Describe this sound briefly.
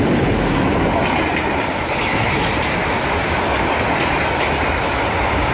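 Electric freight train running through.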